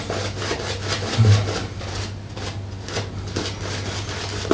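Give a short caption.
Shaving brush swirling soap lather over a stubbled face.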